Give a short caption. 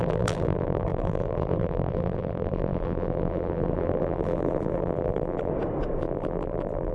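Deep, steady rumble of the Starship SN5 prototype's single Raptor rocket engine.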